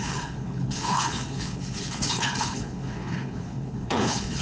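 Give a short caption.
A wooden spatula stirs and scrapes dry, crisp food around a non-stick kadai on a gas stove: a run of scrapes and rattles against the pan.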